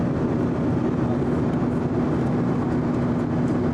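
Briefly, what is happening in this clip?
Steady cabin noise of a jet airliner in flight: an even rush of engine and airflow with a steady low hum underneath.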